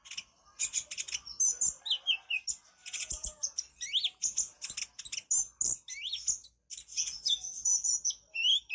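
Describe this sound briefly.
Van Hasselt's sunbird (kolibri ninja) singing a busy, nonstop chatter of rapid high, thin chirps and trills, mixed with quick short rising notes and only brief pauses.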